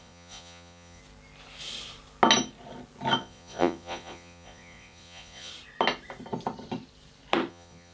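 A handful of light metallic clinks and taps, spread over several seconds, as polished steel guide rods are set into the painted metal frame of an antique potato chip cutter, over near-silent room tone.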